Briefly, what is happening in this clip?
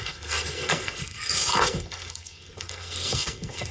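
A knife slicing and tearing through a padded paper mailer: irregular scrapes, rips and rustles of paper and packaging.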